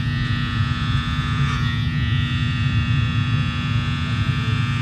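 Muzili battery-powered electric fabric shaver running steadily with a hum, its oiled rotating blades being passed over the fuzzy loop side of a Velcro strap to shave off lint.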